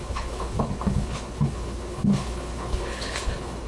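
A handful of light knocks and taps as small kitchen items are handled on a wooden counter while dried ginger is measured out, the loudest about two seconds in.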